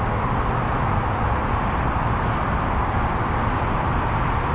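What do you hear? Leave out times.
Steady roar of freeway traffic, an even wash of tyre and engine noise with a low drone under it.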